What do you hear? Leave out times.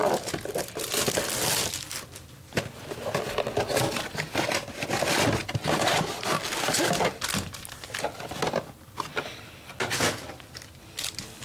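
A cardboard trading-card box is torn open and card-pack wrappers are ripped and crinkled.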